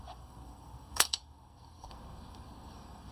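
Small metallic clicks and taps from tweezers working a lever on a Sony OA-D34V floppy drive's eject mechanism, with one sharp, louder double click about a second in.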